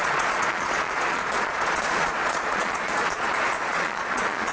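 Audience applauding with many hands clapping, the clapping thinning out and dying away near the end.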